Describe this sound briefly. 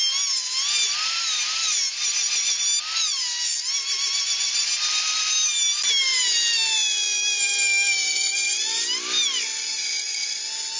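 High-speed rotary tool with a carving burr cutting into a wood block.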